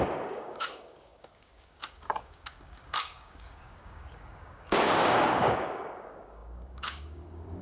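Two shots from a World War II bolt-action rifle, one right at the start and one about four and a half seconds in, each dying away over about a second. Between the shots and near the end come short metallic clicks as the bolt is worked to chamber the next round.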